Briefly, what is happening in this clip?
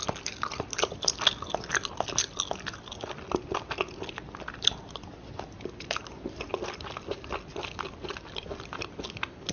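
Close-miked chewing of raw beef tartare: a steady run of wet, sticky mouth clicks and smacks, with bites taken now and then.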